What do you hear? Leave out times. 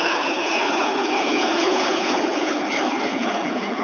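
Airbus A320-family airliner's twin jet engines at takeoff thrust as it lifts off and climbs away: a loud, steady jet roar with a high whine that slowly falls in pitch as the aircraft moves away.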